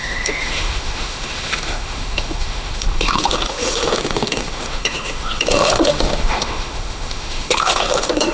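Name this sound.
liquid pouring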